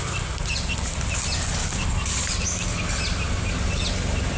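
Lister-type 6 hp Field Marshal single-cylinder water-cooled diesel engine running steadily at slow speed, about 650 rpm. Small birds chirp over it.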